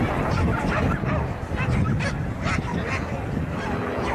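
A dog barking repeatedly in short, sharp yips, about two a second.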